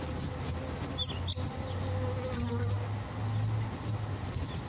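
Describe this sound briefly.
Insects buzzing and chirping: a high, pulsing insect drone dotted with many short high chirps.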